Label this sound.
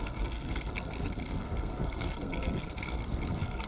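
wind noise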